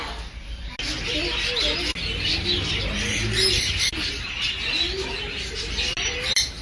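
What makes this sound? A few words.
birds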